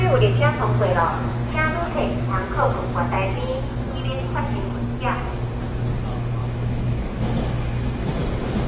瑞芳火車站, New Taipei City - Walking in the train station platform
Walking in the train station platform, Station Message Broadcast
New Taipei City, Taiwan, 2 December, 07:45